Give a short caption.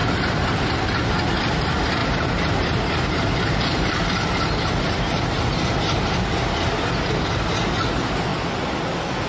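WDM3A diesel locomotive's ALCO 16-cylinder engine running steadily as it hauls a passenger train out.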